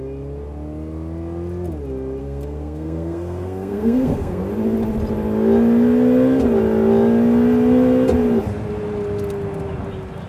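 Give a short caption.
The stock-exhaust twin-turbo 3.9-litre V8 of a Ferrari 488 Pista, heard from inside the cabin under hard acceleration.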